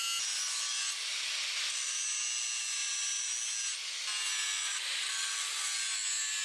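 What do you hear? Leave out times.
Angle grinder with an abrasive disc grinding the flat of a leaf-spring steel cleaver blade: a steady high, hissing grind with the motor's whine.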